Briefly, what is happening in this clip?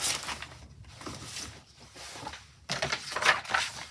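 Paper being handled, rustling and crinkling in irregular bursts.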